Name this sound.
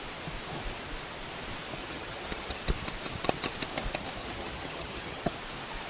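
paintball marker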